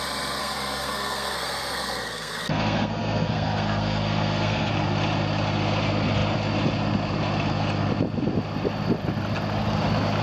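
Mini tractor engines running steadily while pulling plows through soil. About three seconds in, the sound cuts to an Iseki TXG23 compact diesel tractor running under load with a steady, even engine note.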